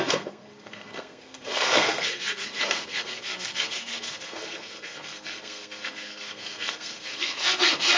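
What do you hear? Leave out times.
An abrasive scouring pad rubbed by hand in quick back-and-forth strokes over a metal band saw part, scrubbing it clean.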